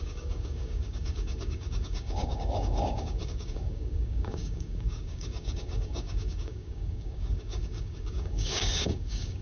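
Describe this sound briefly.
Prismacolor Scholar coloured pencil scratching faintly across the paper of a colouring book in short strokes.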